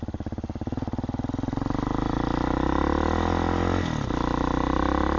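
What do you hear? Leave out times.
Hawk DLX dual-sport motorcycle's single-cylinder four-stroke engine running under way and running well, its note rising and falling with the throttle.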